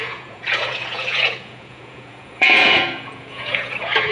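Buttermilk-and-gram-flour batter pouring and splashing from one steel pot into another. About two and a half seconds in, a loud metallic clang of steel cookware rings briefly. Near the end comes the sound of the mixture being stirred in the steel pot with a spoon.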